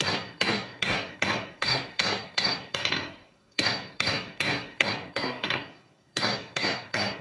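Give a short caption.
Hand hammer striking a small copper bar on an anvil, rough-forging it square.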